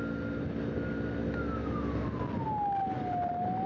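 A 70cc motorcycle running steadily at cruising speed on a highway, its engine hum mixed with wind and road noise. A single siren-like tone slowly falls in pitch and rises again, loudest about three seconds in.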